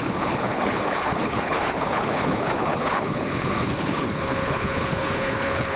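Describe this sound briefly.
Electric motor and propeller of a Skywalker FPV model plane, recorded onboard under heavy wind rush.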